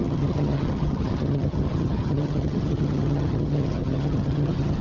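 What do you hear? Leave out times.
Steady road noise of a car driving: a low rumble of tyres and engine with a rushing hiss over it, even throughout.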